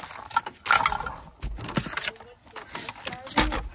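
Tools and packaging being handled on a truck seat: irregular clicks, rattles and rustling, with a sharp knock about a second in and another near the end.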